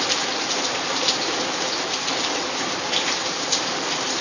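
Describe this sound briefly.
Steady rain falling on a paved garden yard and leaves, with many sharp drip ticks.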